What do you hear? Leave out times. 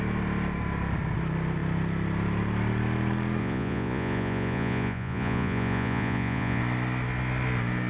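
Aprilia RSV-R motorcycle's V-twin engine running hard at track speed, its revs rising and falling several times as it is ridden through corners, over a steady rushing noise.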